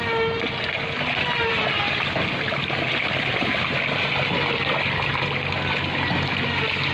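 A dense crowd of catfish splashing and churning the water at a pond's surface in a feeding frenzy, with many small splashes and slaps throughout.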